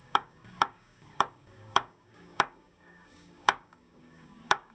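Kitchen knife slicing through a peeled avocado half and knocking on a wooden cutting board: seven crisp knocks, about two a second at first, then more spaced out.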